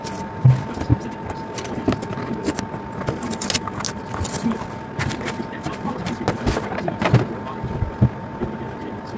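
Fabric being handled on a table: soft, irregular rustling and small knocks as the cloth is shifted and smoothed over a paper pattern, with two sharper knocks about a second and about three and a half seconds in. A faint steady high hum runs underneath.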